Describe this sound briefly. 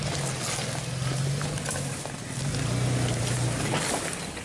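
Lifted Toyota Tacoma's engine working under load as the truck crawls over rocks, its revs swelling and easing several times. Scattered sharp knocks and crunches of rock under the tyres.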